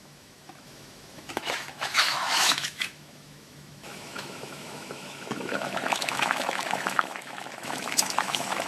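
Water at a rolling boil in a small pot: a steady bubbling hiss dense with crackling pops, starting about four seconds in. Before it, about one and a half seconds in, comes a brief burst of handling noise.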